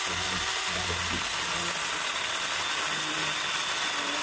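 Saker 4-inch cordless mini electric chainsaw running under load, cutting through a live fig tree branch: a steady motor whine and chain-through-wood hiss, the motor's pitch wavering as the chain bites.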